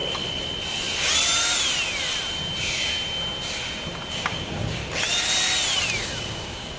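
A power drill/driver run in two short spurts, each spinning up, holding briefly and winding down, as screws are driven out during a motor replacement. A thin steady high-pitched tone runs underneath throughout.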